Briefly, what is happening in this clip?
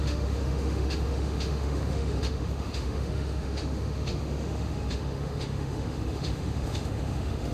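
Heavy diesel truck engine running steadily with a low drone.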